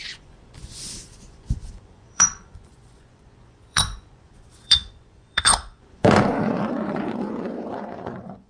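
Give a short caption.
Close-miked handling of ink-painting tools: a bundle of brushes drops onto a wooden table with a knock.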